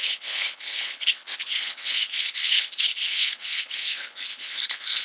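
Pencil scratching across a canvas sheet in a rapid series of short sketching strokes.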